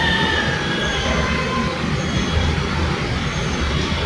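Chopped onions, mustard seeds, dal and curry leaves frying in oil in an aluminium kadai: a very faint, steady sizzle over a low hum, with no distinct scrapes from the spatula.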